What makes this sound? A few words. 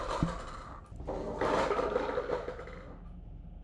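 paper cups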